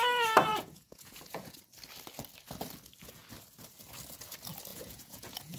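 A sheep bleats once, a wavering call lasting about a second. It is followed by the scattered taps and shuffles of a small flock's hooves trotting on bare dirt.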